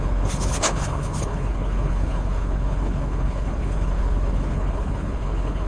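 Diesel pickup truck engine idling steadily, heard from inside the cab. A short burst of clicks and rustling about half a second in.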